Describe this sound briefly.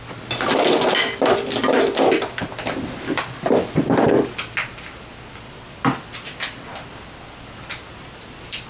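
Items being handled and set down on a tabletop.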